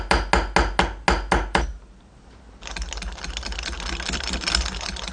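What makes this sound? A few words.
hammer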